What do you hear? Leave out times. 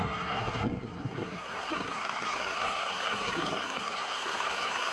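6.0L V8 turbo-diesel engine of a 2005 Ford F-350 Super Duty idling steadily, with a few shifts in its sound along the way.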